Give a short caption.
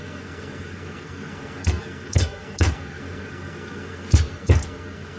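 Kitchen knife cutting chicken drumsticks on a plastic cutting board: six sharp knocks of the blade striking the board, in two clusters of three and two.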